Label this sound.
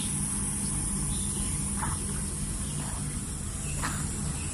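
birds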